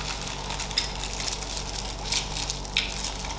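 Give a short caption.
Close-up chewing and crunching of Thai-sauced chicken feet and crisp green mango.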